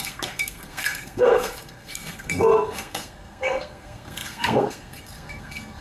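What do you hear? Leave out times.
A dog eating from a plastic food bowl.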